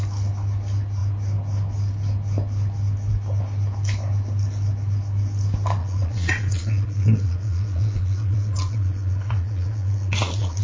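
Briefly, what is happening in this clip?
Eating sounds: instant fried noodles being slurped and chewed, with a metal fork scraping and clicking against a stainless steel bowl. These come as scattered short sounds over a steady low hum.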